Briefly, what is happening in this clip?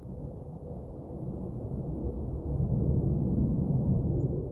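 Footsteps through dry grass and gravel, growing louder as the walker approaches, with a low rumble and a few soft knocks early on.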